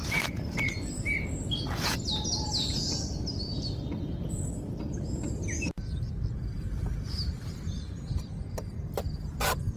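Small birds chirping repeatedly over a steady low outdoor rumble, with a few sharp knocks of a cleaver chopping into a young coconut; the loudest chop comes near the end.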